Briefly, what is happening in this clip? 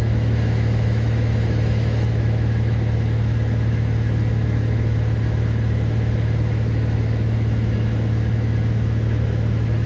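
Piston engine and propeller of a single-engine Cessna Skylane running steadily in flight, heard inside the cabin: a loud, unchanging low drone with no change in pitch or level.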